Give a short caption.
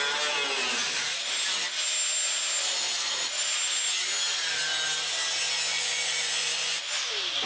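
Angle grinder with a thin cut-off disc slicing through the sheet-steel rear deck panel of a 1974 Triumph TR6.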